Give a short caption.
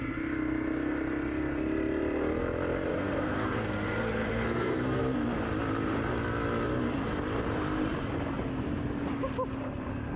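2023 Honda CRF250F's single-cylinder four-stroke engine running under a rider on the trail, its note rising and falling again and again as the throttle is opened and backed off.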